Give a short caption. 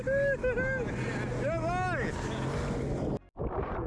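Outboard motor of a small speedboat running steadily at speed, with rushing wind and water.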